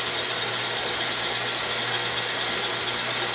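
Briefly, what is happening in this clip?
Milling machine running steadily with its disc cutter spinning in the spindle, taking a cut into a metal shaft.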